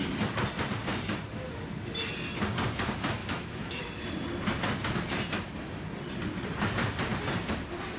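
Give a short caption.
Freight train of covered grain hopper cars rolling past.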